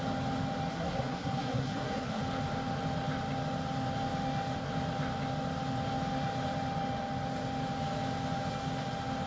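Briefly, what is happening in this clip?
John Deere T670i combine harvester running steadily while unloading grain through its auger: a constant machine drone with a steady high whine over it.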